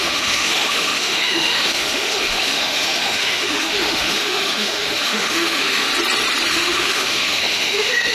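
Steady hiss of a lidded stainless-steel pot of soup broth heating on the stove.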